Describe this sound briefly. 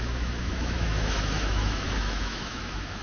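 Cars driving past on a wet street, tyres hissing on the wet road over an engine hum.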